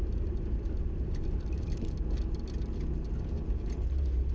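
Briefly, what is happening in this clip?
Vehicle driving off-road on a rough dirt track: a steady low engine and tyre rumble, with scattered rattles and knocks from the bumps.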